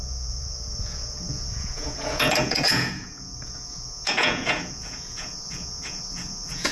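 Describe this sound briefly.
Metal clinks and scrapes as steel spacers and a nut are fitted by hand onto the threaded side-head spindle of a Wood-Mizer moulder, in about five short bursts, over a steady high chirring of a cricket.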